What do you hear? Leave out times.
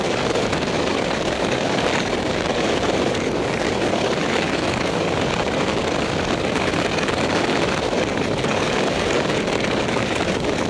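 Steady rush of wind over the microphone of a camera on a moving motorcycle, mixed with the motorcycle's engine running at an even cruising pace.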